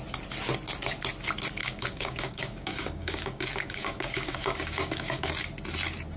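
Powdered sugar and lemon juice being stirred into a glaze in a bowl: the utensil clicks and scrapes against the bowl several times a second, stopping about a second before the end.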